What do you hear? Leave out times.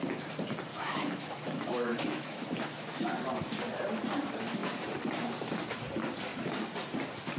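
Footsteps of several people walking on a hard hallway floor.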